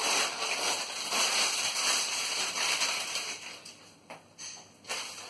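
Packaging crinkling and rustling as it is handled, a dense crackle for about four seconds, then a few short rustles near the end.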